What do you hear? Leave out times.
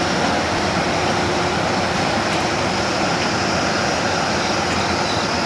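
EH200 electric locomotive running light through the freight yard, with a steady rolling rumble that grows louder as it comes closer.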